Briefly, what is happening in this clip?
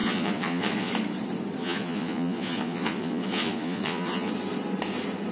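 Steady low room noise with scattered light clicks and knocks as a plastic sprayer container is handled; the sprayer's motor is not running.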